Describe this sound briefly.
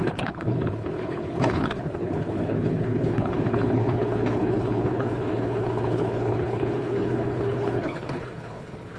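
A few knocks.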